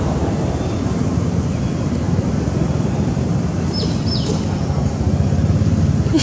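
Steady outdoor background noise with a low rumble. About four seconds in come two short, high, falling chirps, and near the end a single sharp click.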